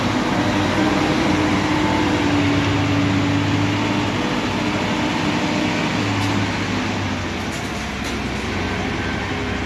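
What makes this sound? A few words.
backhoe loader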